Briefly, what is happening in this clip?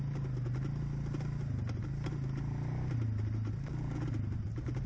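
Suzuki KingQuad ATV's single-cylinder engine running steadily nearby, its pitch rising and falling a little with the throttle, over frequent rattles and knocks from an electric scooter riding a rutted dirt track.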